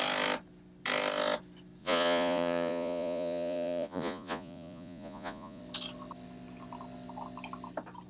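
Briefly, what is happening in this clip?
BORK espresso machine's motor running in four bursts.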